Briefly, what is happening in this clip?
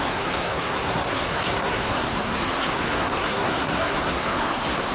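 Steady rain falling: an even hiss with many small, sharp drop ticks.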